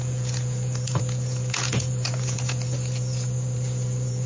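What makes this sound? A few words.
plastic cup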